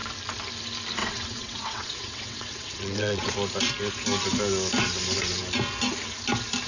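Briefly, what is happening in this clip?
Onions sizzling in hot oil in an Instant Pot's stainless steel inner pot on sauté mode, with a spoon clicking and scraping against the pot as they are stirred.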